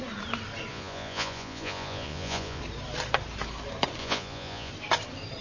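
A hand hoe striking garden soil in several sharp, irregularly spaced knocks while digging up galangal root.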